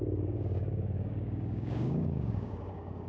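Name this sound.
motorcycle engine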